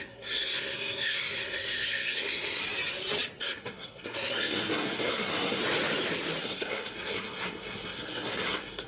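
Metal squealing and scraping as a pallet of bricks is shoved against a truck by forklift forks, then a long clattering crash as the load tips and the bricks tumble into the truck bed and onto the ground. A low steady hum is left near the end.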